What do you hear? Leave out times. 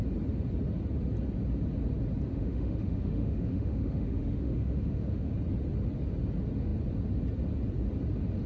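Steady low roar of a Thai Smile Airbus A320's jet engine and the airflow over the airframe, heard from inside the cabin beside the wing.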